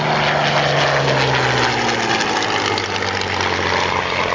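A WWII propeller fighter with a V12 piston engine flies past. Its engine drone falls steadily in pitch as it goes by.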